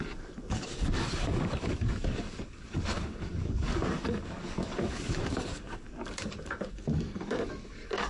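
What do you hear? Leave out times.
Objects being handled and moved about: rustling and crinkling with scattered sharp clicks and knocks.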